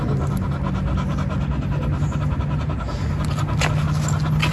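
Chow chow panting rapidly with its mouth open, in quick even breaths, over a steady low hum.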